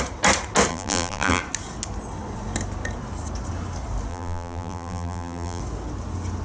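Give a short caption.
A carbon-steel knife blade chopping into a small piece of wood.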